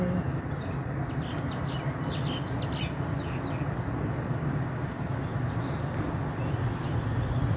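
Birds chirping in short, high calls, bunched in the first half, over a steady low rumble of ambient background noise.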